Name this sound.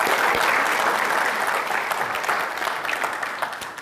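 applause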